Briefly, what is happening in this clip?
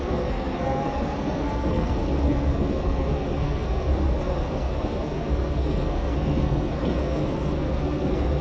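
Yurikamome rubber-tyred automated train running along its guideway.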